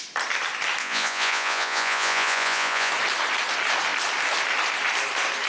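Audience applauding. The clapping breaks out suddenly a moment after the start and keeps up steadily.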